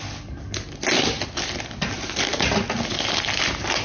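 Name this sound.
plastic bag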